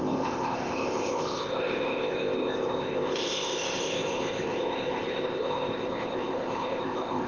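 Steady road and running noise heard from inside a moving vehicle's cabin, with a faint steady hum. A brief hiss comes twice, about one and a half and three and a half seconds in.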